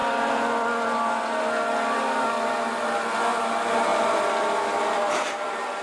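A pack of mini late model dirt-track race cars running under power, their engines blending into a drone of several pitches at once, with a short rasp about five seconds in.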